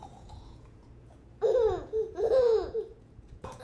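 A baby laughing: two quick, high-pitched bursts of laughter, each falling in pitch, starting a little under two seconds in.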